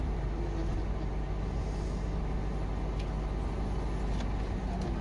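Steady engine hum and rolling noise heard from inside a moving airport apron bus.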